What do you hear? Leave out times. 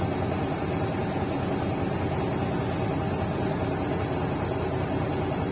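Shacman tractor head's diesel engine idling steadily, heard from inside the cab.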